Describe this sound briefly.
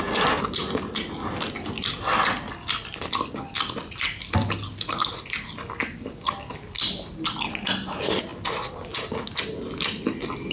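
Close-miked chewing and biting of a mouthful of stir-fried glass noodles with goat meat and tomato.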